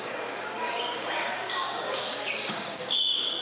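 Balls thudding on a hardwood gym floor, with short high sneaker squeaks and a held high tone near the end, over voices echoing in a large hall.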